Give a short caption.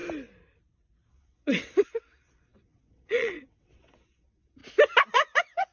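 A person laughing.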